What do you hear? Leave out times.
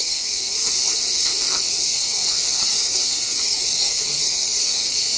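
A steady, high-pitched buzzing chorus of insects that never lets up.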